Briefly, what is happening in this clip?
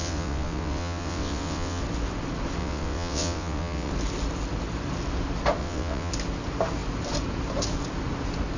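Steady low hum of commercial kitchen equipment.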